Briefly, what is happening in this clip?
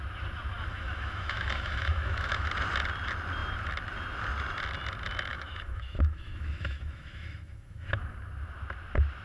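Wind buffeting the microphone of a harness-mounted camera in paraglider flight.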